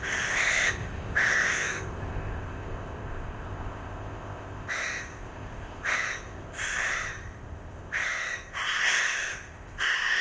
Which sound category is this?
Soundscapes > Nature